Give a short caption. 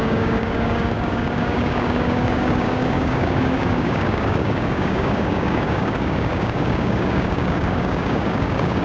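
Car engine under acceleration, heard with loud wind on the microphone.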